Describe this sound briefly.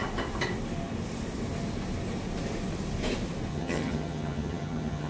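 Steady commercial-kitchen background noise with a few scattered knocks and clatters of utensils and dishes as food is prepared.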